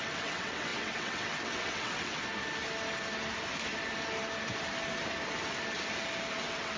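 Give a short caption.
Horizontal hydraulic baler and its feed conveyor running: a steady machine hum with a few held whining tones.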